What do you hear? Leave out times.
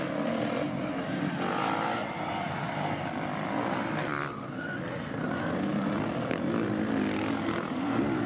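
Motocross bike engines revving up and down as the bikes ride the dirt track, heard in several short clips cut together.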